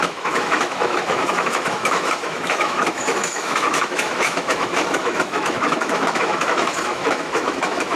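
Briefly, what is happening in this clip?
Passenger train cars rolling along the track: a steady rumble of steel wheels on rails, with a constant clatter of clicks as the wheels pass over the rail.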